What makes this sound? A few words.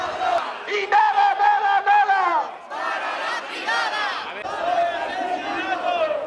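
crowd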